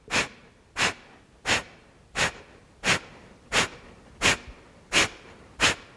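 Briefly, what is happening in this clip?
Kapalabhati breathing.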